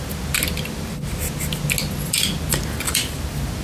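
Utility-knife blade scraping and shaving hardened glue off a small balsa-and-foam model-plane nose block: a series of short, faint scrapes and clicks.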